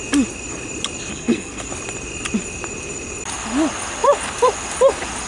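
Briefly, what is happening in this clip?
An animal's short calls, each rising and falling in pitch.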